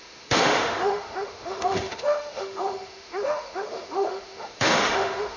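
Two single gunshots, about four seconds apart, each a sharp crack with an echoing tail. Short pitched calls are heard between them.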